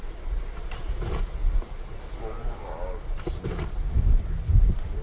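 Wind buffeting a phone microphone outdoors: a steady low rumble with gusts. Faint, brief voices come through about halfway through.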